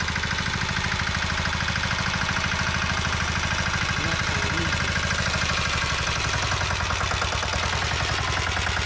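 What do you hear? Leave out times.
Engine of a walk-behind-style fodder reaper with a front cutter bar, running just after starting, with a rapid, even firing beat.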